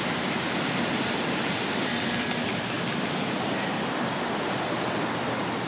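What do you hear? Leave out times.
Steady rush of ocean surf on the beach, mixed with wind.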